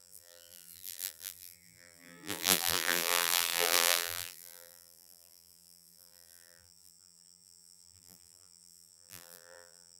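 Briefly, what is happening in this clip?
Water sloshing and trickling as a hand pulls through grass in shallow floodwater.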